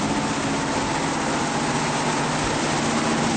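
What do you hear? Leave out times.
Steady mechanical hum of a running machine: a low drone with a higher held tone above it, unchanging throughout.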